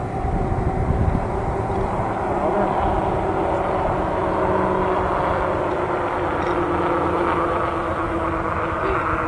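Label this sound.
engine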